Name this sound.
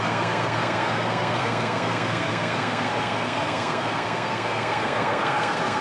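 train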